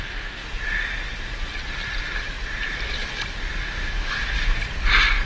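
Shallow seawater sloshing and splashing around a wader's legs and a beach sand scoop as a coin is dug out of the surf, with a brief louder splash near the end. A faint steady high tone sits under it.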